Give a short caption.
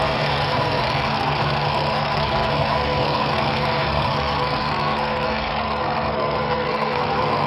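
Propane bobtail truck's hydraulically driven Corken Z3500 pump running under load, flowing about 92 gallons a minute through a 1-inch hose reel: a loud, steady mechanical drone with a constant whine.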